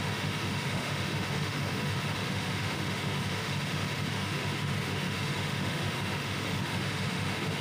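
Steady low hum with a hiss above it, unchanging throughout, with no distinct sounds standing out.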